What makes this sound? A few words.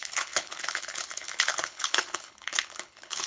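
plastic packaging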